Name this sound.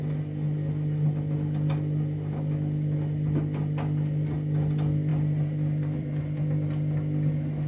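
drain pump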